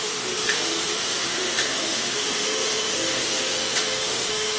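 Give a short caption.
iRobot Roomba i7+ robot vacuum running, a steady whirring hiss from its suction fan and brushes.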